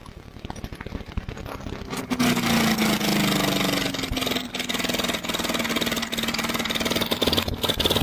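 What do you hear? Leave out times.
Briggs & Stratton Quantum single-cylinder lawnmower engine running with its fan shroud removed.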